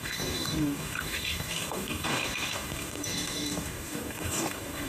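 Yorkshire terrier eating small pieces of food from a bowl: irregular crunching and chewing, with sharp little clicks of teeth and food against the bowl.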